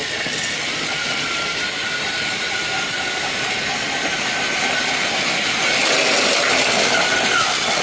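A train running with a steady rushing noise and a faint thin tone, then a loud burst of noise about five and a half seconds in that lasts about a second.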